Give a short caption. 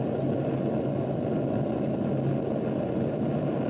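Gas torch flame burning steadily with a rushing noise, heating a small brass end fitting to solder it onto a stranded steel wire.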